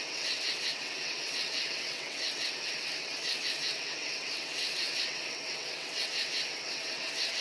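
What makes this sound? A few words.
insects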